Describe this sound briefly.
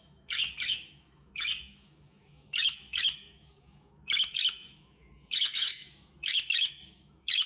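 Budgerigar chirping.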